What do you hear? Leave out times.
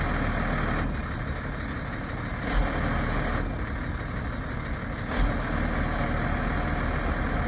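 1992 Ford F700 bucket truck's engine idling while powering the aerial boom as the boom is raised and swung. The sound drops back several times, with a few short clunks as the boom controls are worked.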